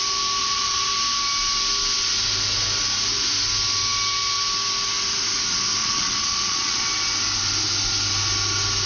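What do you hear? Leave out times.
CNC machining center milling a metal block with an end mill.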